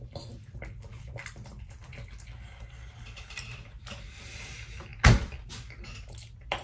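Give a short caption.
A person chewing a bite of hard-shell taco close to the microphone, with faint crunching clicks.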